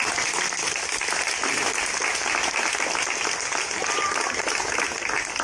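A small group of people applauding, the clapping starting all at once and tapering off near the end.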